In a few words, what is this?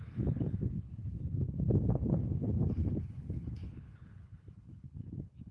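wind noise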